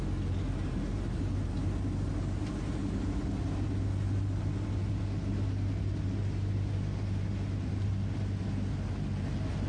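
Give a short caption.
A vehicle engine running steadily at an even pitch, heard from on board while driving along a town street, with road and traffic noise.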